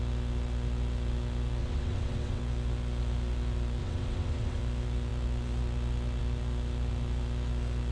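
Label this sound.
hum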